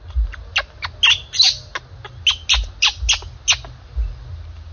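Baby macaque giving a rapid series of short, shrill squeaks, about a dozen in under four seconds, the loudest about one and a half seconds in.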